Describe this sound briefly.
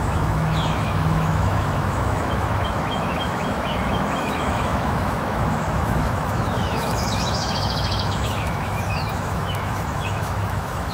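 Farmyard ambience: a steady hiss with a low hum.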